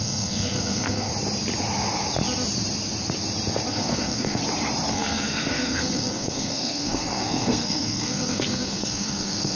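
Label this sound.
insects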